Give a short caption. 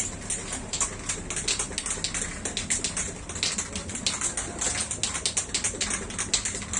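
Aerosol spray paint can being shaken hard, the mixing ball inside rattling in a fast, continuous clatter that mixes the paint before spraying.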